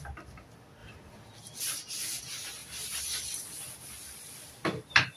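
Cloth wiping a slatted wooden table top with a soft rubbing swish, then two sharp knocks a little after four and a half seconds in as a ceramic planter is set back down on the wood.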